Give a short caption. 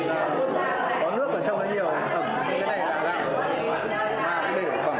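Several people talking over one another: continuous overlapping chatter with no clear single voice.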